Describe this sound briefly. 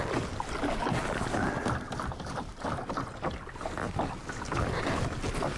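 Water lapping and trickling against a canoe's hull as it is paddled, with small irregular knocks and splashes; faint.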